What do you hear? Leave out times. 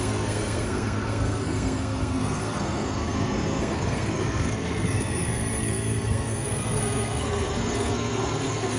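Kingtech K210 G4 model turbine engine of a large radio-controlled BAE Hawk jet running at low power while taxiing.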